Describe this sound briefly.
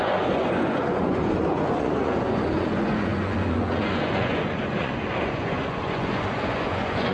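Snowplow passing by: a loud, steady rush of engine and road noise.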